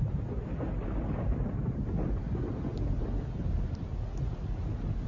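Thunder rumbling loudly and continuously, with rain falling: a storm marking the return of the rains after the dry season.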